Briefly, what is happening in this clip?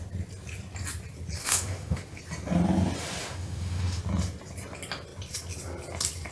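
A cat greedily licking and gulping a lickable paste treat: faint smacking and clicking, with a low growl-like rumble from the cat, "like an engine".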